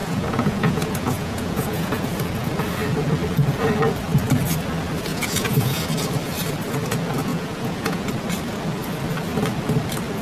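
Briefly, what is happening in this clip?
Origami paper being folded and creased by hand: soft rustling with scattered irregular crinkles and crease clicks.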